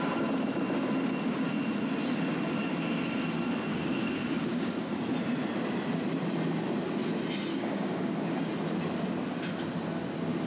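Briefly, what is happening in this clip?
BNSF intermodal freight train rolling past, its steel wheels clicking over the rail joints in a steady dense rumble.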